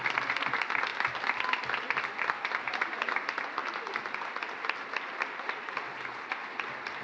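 Audience applauding: a dense patter of many hands clapping that slowly dies down.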